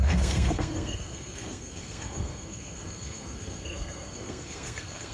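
A Sri Lankan tusker breaking up a fallen tree gives a loud crunching crash of wood and leaves in the first second. Crickets keep up a steady, high, rapidly pulsing trill throughout.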